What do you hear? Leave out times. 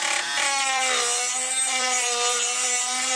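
Handheld rotary tool with a small bit grinding into a crack in juniper wood. Its motor whine drops low and wavers as the bit bears into the wood.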